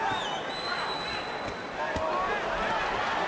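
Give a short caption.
Boxing arena crowd: a steady din of many voices with scattered shouts.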